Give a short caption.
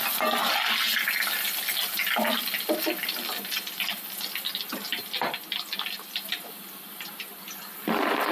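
Tapioca chips deep-frying in hot coconut oil, sizzling with many small crackles, nearly done, with scrapes and clinks of a wooden spatula and a wire spider strainer against the pan as the chips are scooped out.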